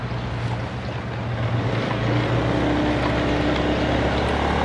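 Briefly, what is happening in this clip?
Honda Scoopy i scooter's small single-cylinder engine running under way, with wind rushing over the microphone.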